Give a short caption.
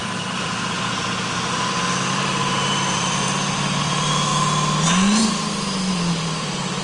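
Duramax 6.6 L turbo-diesel V8 in a lifted mud truck revved several times in a row, with a high turbo whistle rising and falling along with the engine.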